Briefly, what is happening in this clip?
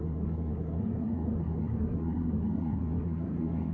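Truck cab interior at steady motorway speed: the diesel engine and road noise make a constant low drone with a steady hum.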